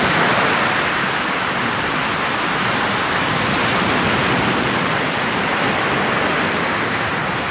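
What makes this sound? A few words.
boat water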